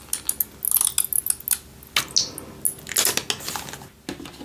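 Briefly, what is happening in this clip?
Plastic squeeze bottles of puffy paint being handled, with small sharp clicks and ticks as the caps are worked.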